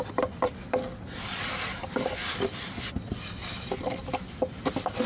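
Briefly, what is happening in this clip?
Thin wooden rolling pin clacking and rubbing on a wooden board as flatbread dough is rolled out: irregular sharp wooden knocks, several with a brief ring, and a stretch of rubbing between them.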